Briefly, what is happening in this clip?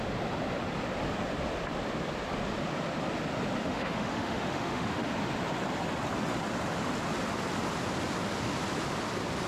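A fast, shallow mountain stream rushing over stones: a steady, even rush of water.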